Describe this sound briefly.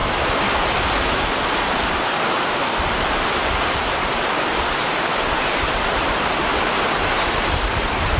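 Steady rush of sea surf and wind, with gusts of wind rumbling on the microphone.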